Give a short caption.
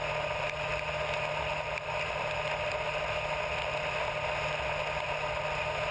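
Honda CBR1000RR Fireblade's inline-four engine running at steady revs while cruising, with wind and tyre noise mixed in, all heard on a camera mounted low on the front fork.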